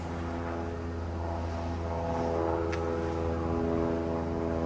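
A light aircraft's piston engine and propeller running with a steady drone that grows a little louder, then cuts off suddenly at the end.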